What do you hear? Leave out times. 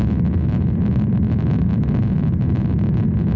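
Steady low rumble inside the cabin of a Boeing 737-800 rolling on the runway, the noise of its CFM56 engines and the airframe heard from a window seat over the wing.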